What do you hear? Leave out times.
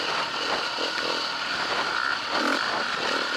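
KTM 350 EXC-F single-cylinder four-stroke enduro engine, revving up and easing off over and over.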